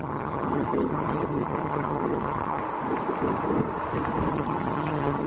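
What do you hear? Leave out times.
Wind buffeting the microphone of a camera on a moving electric bike, over a steady running noise from the bike on the road.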